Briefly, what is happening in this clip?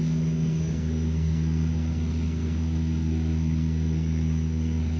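Cabin drone of an ATR 72-200 turboprop airliner on its landing approach, heard inside the cabin: the propellers and engines make a loud, steady hum of several low held notes.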